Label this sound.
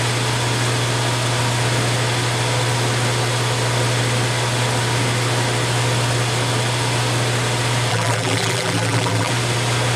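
milling machine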